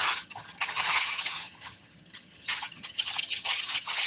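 Clear plastic protective film on a diamond painting canvas crinkling and rustling under the hands as it is smoothed and pressed back down, in several irregular bursts with short pauses.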